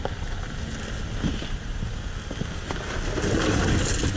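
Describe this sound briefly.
Pickup trucks crawling slowly over a rocky, gravelly trail, engines running at low speed with tyres crunching and grinding on stones.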